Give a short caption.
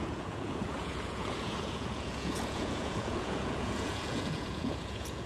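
Sea surf washing and breaking against shore rocks, with wind on the microphone.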